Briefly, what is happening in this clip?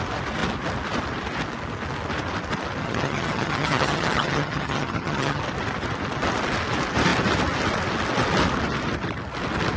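Strong storm wind buffeting the microphone.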